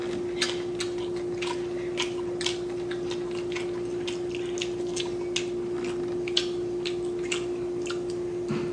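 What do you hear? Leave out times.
Close-miked mealtime eating sounds: chewing and mouth clicks as two people eat bulgogi and lettuce wraps, with spoons and chopsticks tapping on bowls and a metal pan.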